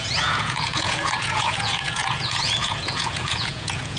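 Metal spoon stirring and scraping a raw egg yolk into mashed cow brain in a ceramic bowl, with many sharp clicks of spoon against bowl. Short high rising-and-falling animal calls sound in the background.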